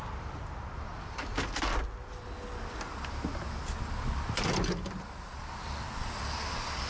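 Pickup truck door handled: a few knocks and clicks about one and a half seconds in, then the door slammed shut with one heavy thud about four and a half seconds in, over a steady low rumble.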